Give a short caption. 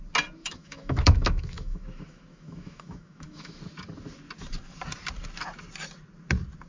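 Hands working on an opened truck steering column: irregular clicks, rattles and rustling of plastic parts being handled and fitted.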